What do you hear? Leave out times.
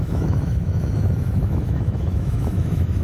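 Royal Enfield Continental GT 650's parallel-twin engine running steadily as the motorcycle cruises, heard from the rider's position.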